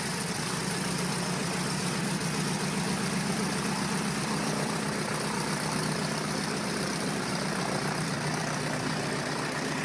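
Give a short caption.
Boeing PT-17 Stearman's seven-cylinder Continental radial engine firing up and running on the ground.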